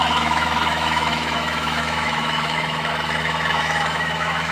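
Powertrac Euro 60 tractor's diesel engine running steadily under load while it pulls a tillage implement across the field, slowly fading as it moves away.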